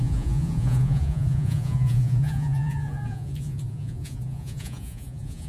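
A rooster crows once, a call of about a second a few seconds in. Under it runs a steady low hum, with scattered light clicks and knocks as a metal well pipe is handled.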